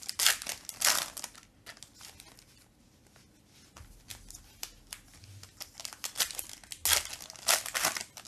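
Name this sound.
foil wrapper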